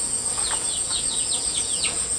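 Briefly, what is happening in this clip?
Birds calling.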